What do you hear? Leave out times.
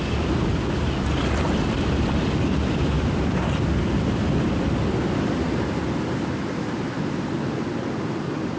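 Steady rushing of wind and sea surf over open water, with a few brief hissy swells and no engine tone.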